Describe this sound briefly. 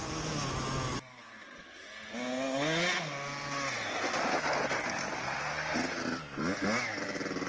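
1996 KTM 125 SX single-cylinder two-stroke engine revving up and dropping back again and again as the bike is ridden hard up a dirt track, heard from on the bike.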